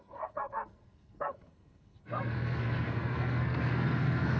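Engine noise cuts in abruptly about halfway through: a steady drone with a constant low hum and a noisy wash above it, which continues unchanged. It is preceded by a few short, separate sounds in the first second and a half.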